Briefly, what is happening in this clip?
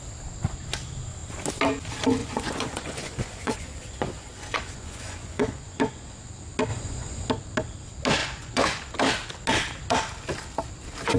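Wood being chopped with a blade.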